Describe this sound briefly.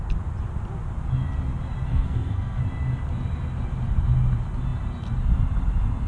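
Wind buffeting the microphone outdoors: an uneven low rumble that swells and dips.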